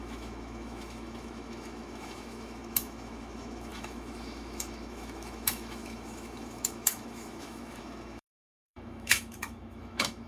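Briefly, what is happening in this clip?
Sharp, irregular plastic clicks as the jointed segments of a 3D-printed articulated flexi lizard are bent and worked loose by hand, over a steady machine hum.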